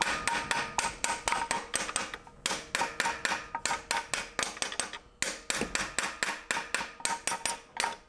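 Metal hand tool working on the engine: runs of sharp metallic clicks or knocks, about five a second with brief pauses, each with a short ringing note.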